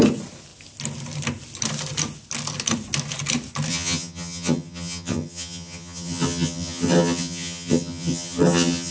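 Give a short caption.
Hand ratchet turning the bolt of a gearcase driveshaft puller.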